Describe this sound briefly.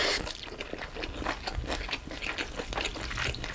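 Close-miked slurping of pho rice noodles and broth from a spoon: four loud slurps.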